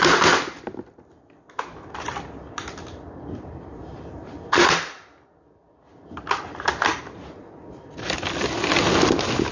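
QWK Challenger Mk III electric (AEG) short-dart blaster firing a rapid full-auto burst that stops about a second in. After it come scattered plastic clicks and handling noise as the blaster and its tube magazine are worked, with one louder knock about halfway through.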